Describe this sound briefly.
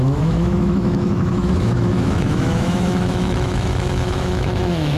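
Chevrolet Chevette drag car doing a burnout: the engine is revved hard, its pitch rising, falling and wavering, while the rear tyres squeal as they spin.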